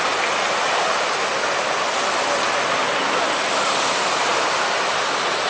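Steady rushing noise of tsunami floodwater pouring through the town.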